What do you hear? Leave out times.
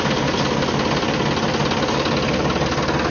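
Tractor engine running steadily at an even pace.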